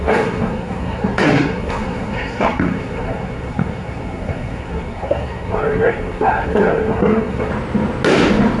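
Two sharp cracks of a bat hitting a pitched ball during batting practice, about seven seconds apart, the first about a second in and the second near the end, each with a short ringing tail.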